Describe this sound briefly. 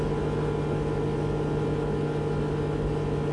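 A boat's Suzuki outboard motor running steadily at high speed, a constant drone with the rush of water from the wake.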